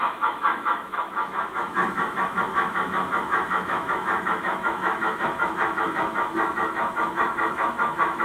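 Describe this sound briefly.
Chuffing sound of an H0-scale model steam tank locomotive.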